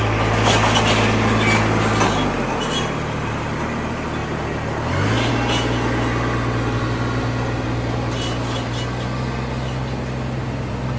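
An engine runs steadily with a low hum. About two and a half seconds in its pitch slides down and it drops out, and a few seconds later it slides back up and runs steady again.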